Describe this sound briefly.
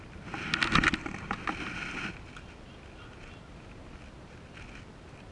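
Casting and retrieving with a baitcasting reel.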